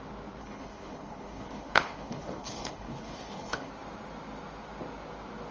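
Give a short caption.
Several sharp light clicks and taps in two clusters.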